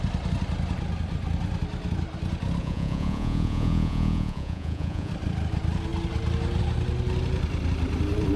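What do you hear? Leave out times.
Kawasaki ZZR1100 (Ninja ZX-11) inline-four engine running through an SP Tadao aftermarket muffler. It is mostly idling.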